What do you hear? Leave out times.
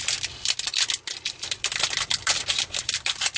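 Foil trading-card pack wrapper crinkling and crackling as it is torn open by hand.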